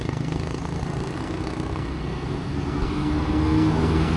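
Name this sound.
vehicle engine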